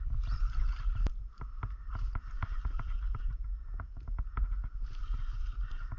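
Spinning reel being cranked, a steady whir that pauses briefly about three and a half seconds in and then resumes, over many small irregular clicks and taps and a low rumble of water and wind against the kayak.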